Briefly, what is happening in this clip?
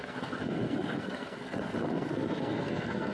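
Strong wind buffeting the microphone in heavy rain: a dense, gusting noise that rises and falls.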